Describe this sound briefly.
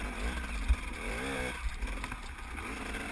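Dirt bike engine revving up and down as it is ridden over a rough, rocky trail, with heavy low rumble from the wind buffeting the camera microphone.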